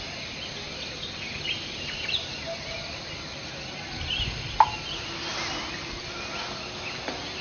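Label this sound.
birds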